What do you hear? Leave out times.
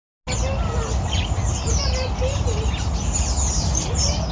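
Many birds chirping together in rapid, overlapping, high falling chirps mixed with some lower squiggly calls, over a steady low rumble.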